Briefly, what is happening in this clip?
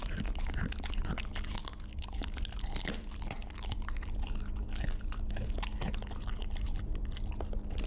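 Siberian husky chewing raw chicken, with irregular wet chewing and crunching sounds.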